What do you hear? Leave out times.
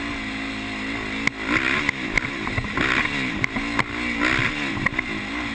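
Sport ATV engine running hard along a dirt trail, its pitch rising and falling as the throttle is worked.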